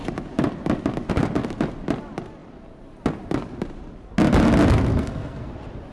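Aerial fireworks display: rapid volleys of sharp bangs and crackling shell bursts, then two single reports. About four seconds in comes one much louder shell burst, a deep boom that lasts about a second and fades.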